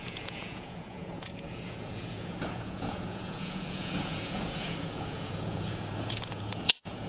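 Street ambience with a steady low hum and rumble of traffic and a tram running some way off. Near the end there is one sharp click and then a brief moment of complete dropout, an edit or splice in the recording.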